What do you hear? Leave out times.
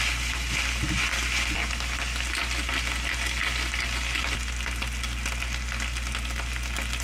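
Shrimp, garlic and tofu noodles sizzling in a nonstick frying pan.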